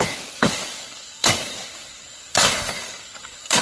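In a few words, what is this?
machete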